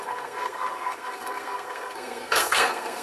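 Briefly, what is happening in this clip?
O gauge model diesel shunter running slowly with its wagons, a faint steady whirr.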